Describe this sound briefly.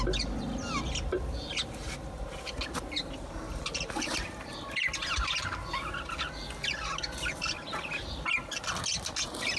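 A flock of budgerigars chattering.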